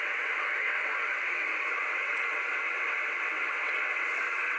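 Steady hiss of static from a Cobra 2000 GTL CB radio receiving lower sideband on channel 36. The calling station is lost in the noise as band conditions fade out.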